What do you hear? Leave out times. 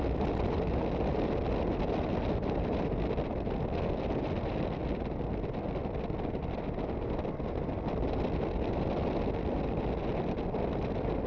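An Aprilia Sportcity Cube 250 scooter under way, its single-cylinder engine and road noise mixed with wind rushing over the microphone.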